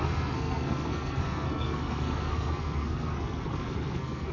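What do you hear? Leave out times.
Heavy diesel engines of earthmoving machines running steadily under load, with a high whine that rises and falls over the engine note.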